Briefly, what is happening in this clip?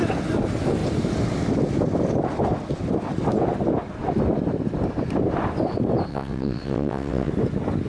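Airbus A350 airliner's Rolls-Royce Trent XWB jet engines at takeoff power, a loud, unsteady roar as the aircraft lifts off and climbs away, mixed with wind noise on the microphone.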